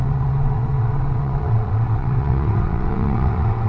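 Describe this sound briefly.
McLaren MP4-12C's twin-turbo V8 heard from inside the cabin while driven hard on track, over a steady low rumble.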